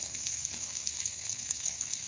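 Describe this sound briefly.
Steady trickle of water from an artesian well's overflow running into a small pond.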